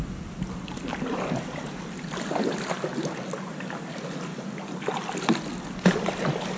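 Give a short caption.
Water sloshing and lapping around a kayak as it is paddled slowly, with irregular paddle splashes.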